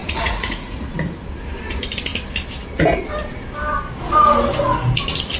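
A small kitchen knife cutting through a hard, raw peeled sweet potato held in the hand: faint crisp clicks in three short runs, with a single sharp tap about three seconds in.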